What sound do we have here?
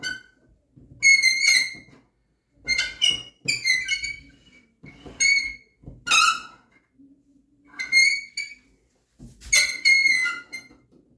Sound effects > Other mechanisms, engines, machines
METLFric-Samsung Galaxy Smartphone, CU Movements, Squeaks, Squeals Nicholas Judy TDC
Metal movements, squeaks and squeals.
squeak, Phone-recording, squeal, movement, metal